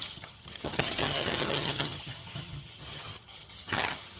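Clear plastic wrapping crinkling and rustling as it is pulled off a boxed rooftop tent, with a few sharp cracks.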